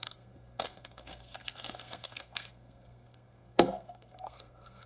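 Printed plastic wrapper being torn and peeled off a Spider-Man surprise egg, crinkling in quick bursts for the first couple of seconds, then one sharp knock from the hard red plastic egg about four seconds in.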